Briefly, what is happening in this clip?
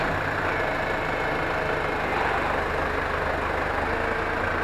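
New Holland tractor's diesel engine running steadily.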